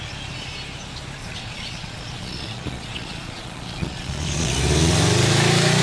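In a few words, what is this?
car exhaust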